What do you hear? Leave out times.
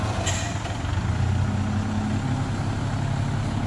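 Diesel dump truck engine running steadily.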